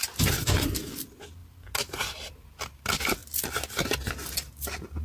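Scissors snipping through white cardstock: several short, sharp cuts spaced a second or so apart, with faint rustling of the paper between them.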